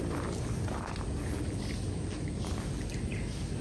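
Footsteps and a low rumble of a hand-held camera moving, with one short knock about a second in.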